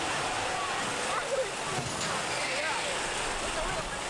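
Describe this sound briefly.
Wild-mouse roller coaster car running along its steel track, with wind rushing over the microphone and riders' voices over the ride noise.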